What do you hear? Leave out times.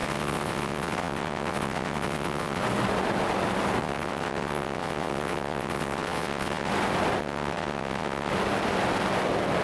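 An engine droning steadily at a constant pitch, with wind rushing over the microphone.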